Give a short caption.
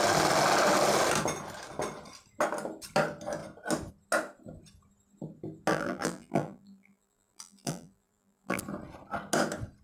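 Sewing machine stitching a seam in three runs.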